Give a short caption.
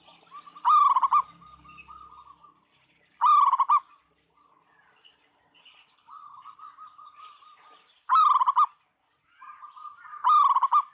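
Zebra doves (perkutut) cooing.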